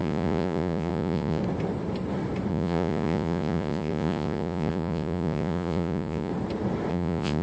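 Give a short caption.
Steady wind noise of a blizzard, with faint ticking through it.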